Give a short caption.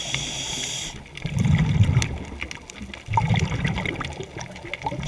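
Scuba diver breathing through a regulator underwater.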